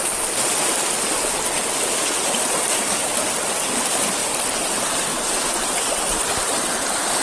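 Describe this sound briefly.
Shallow, fast river rushing over boulders and stones: a steady churning rush of water with no breaks or changes.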